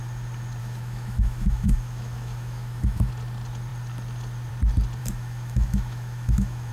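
Computer keyboard keys pressed one at a time: about ten separate clicks in small groups of one to three, with pauses between them, as the cursor is stepped along a line of text. A steady low hum runs underneath.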